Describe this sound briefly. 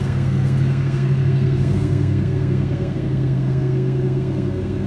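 A steady low hum from a running motor.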